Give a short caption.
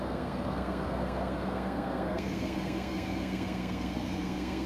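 Diesel engine of a JCB backhoe loader running steadily under working load, with three abrupt changes in its tone.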